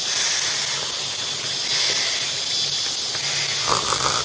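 Someone blowing air by mouth into the valve of an Intex Explorer 200 inflatable boat, a steady breathy hiss with a louder breath about four seconds in.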